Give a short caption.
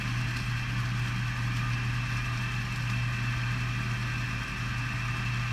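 Fish stocking truck idling, a steady low engine hum that holds evenly throughout.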